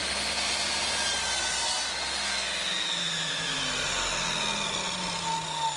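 Electric miter saw making a 10-degree angled cut through two clamped-together 1x4 boards: a high motor whine over the rasp of the blade in the wood. The whine slowly falls in pitch in the second half.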